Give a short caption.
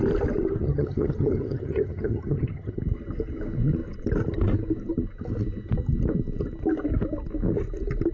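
River water sloshing and gurgling close around the camera, muffled and low, with many small knocks and clicks.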